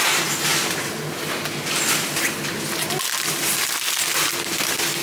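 Plastic packet of bulgur being handled, its packaging crinkling in short bursts, loudest for a stretch about three seconds in.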